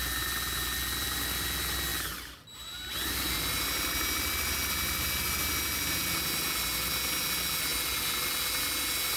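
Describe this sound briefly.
Cordless drill with a quarter-inch bit boring slowly through the wooden end of a pencil box.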